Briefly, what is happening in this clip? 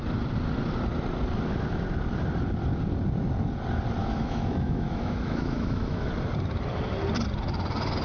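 Motorcycle engine running while riding, its pitch rising and falling as the rider accelerates and eases off.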